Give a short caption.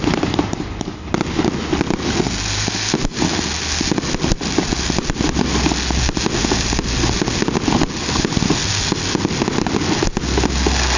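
Fireworks display: a dense, continuous barrage of bangs and crackling from bursting shells.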